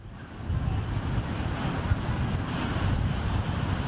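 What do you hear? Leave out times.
Surf breaking on a sandy beach, with wind buffeting the microphone as a steady low rumble.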